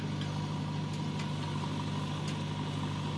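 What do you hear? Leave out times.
Heavy machine's engine running steadily, its low hum shifting in strength now and then.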